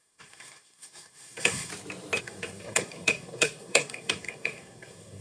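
Homemade metal lathe's carriage being wound back along the ways. From about one and a half seconds in there is a run of sharp metallic clicks and knocks, roughly three a second, with a faint metallic ring.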